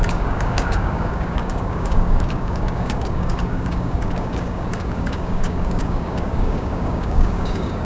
Latvia, Ventspils, at Livonian Order Castle
poles of the flags in wind